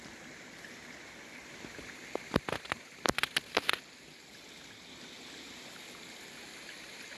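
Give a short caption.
Small waterfall splashing steadily into a pond, a continuous rushing wash of water.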